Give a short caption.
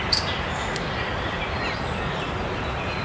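Outdoor ambience.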